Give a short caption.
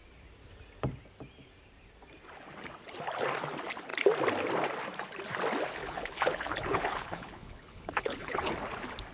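Kayak paddle blades dipping and splashing in calm river water in uneven strokes, with small sharp splashes between them.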